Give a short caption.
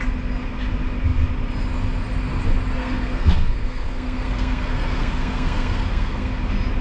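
Siemens Combino tram running.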